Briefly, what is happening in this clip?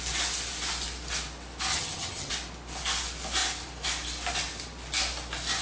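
Hand-twisted salt grinder crunching salt crystals, a string of short rasps, one with each twist.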